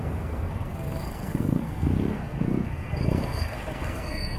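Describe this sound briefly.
Motorcycle riding in slow town traffic.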